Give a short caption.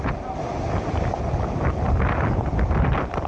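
Typhoon winds buffeting the microphone in strong, uneven gusts, with the rush of wind-driven rain underneath.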